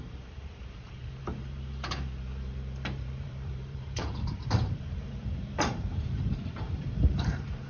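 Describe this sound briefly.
Footsteps on the loose walkway planks of a wood-and-steel railway viaduct, the boards knocking and clacking irregularly under each step. A low steady hum runs underneath.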